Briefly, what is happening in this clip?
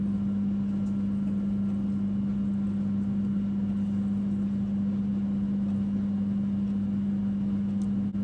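Air-conditioning unit running with a loud, steady low hum.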